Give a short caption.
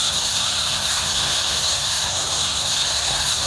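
Fiat 480 tractor's three-cylinder diesel engine working under load while its mounted reaper cuts through standing maize stalks, a steady mechanical din with a high-pitched whir over it and scattered low thumps.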